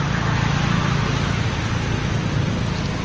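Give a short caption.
Insects droning outdoors in one steady, high, unbroken note over a low background rumble, with a couple of faint sharp ticks.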